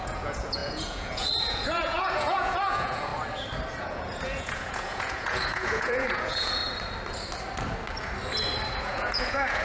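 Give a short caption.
Basketball bouncing on a hardwood court, with voices of players and spectators calling and chatting throughout.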